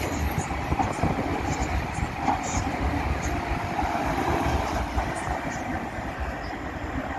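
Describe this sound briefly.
Newag Impuls electric multiple unit 36WEh-013 rolling slowly past along a station platform. The wheels and traction drive make a steady running noise throughout.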